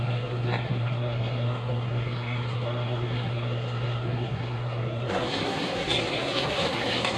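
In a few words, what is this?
water tap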